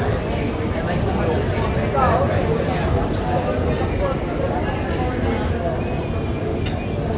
Busy Dinner in the Street Conversation sounds in Lisbon Portugal
Recorded this from my 2nd floor balcony in Lisbon, Portugal. It closely overlooked a small street in which restaurants had set up outside dining. Many people were out this evening, eating, talking and laughing.
Dinner, night, conversation, Lisbon, nighttime, balcony, outside, laughing, plates, Portugal, talking, busy, street, silverware